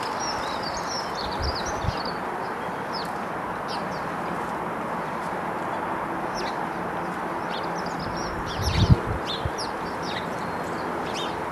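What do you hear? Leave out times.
House sparrows chattering, with many short chirps in quick succession over steady background noise.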